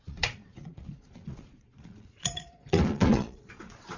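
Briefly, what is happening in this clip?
Dishes and cutlery clinking and knocking in scattered short clicks.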